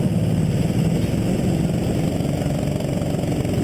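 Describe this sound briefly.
Rental go-kart's small petrol engine running at steady low revs, heard close up from the kart itself as it rolls slowly into the pits.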